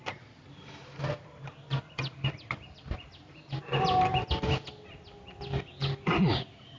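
Close-up eating sounds: a run of wet mouth clicks and smacks from chewing, with fingers mixing rice on a steel plate, busiest about three and a half seconds in. Near the end there is one short, louder call that rises in pitch.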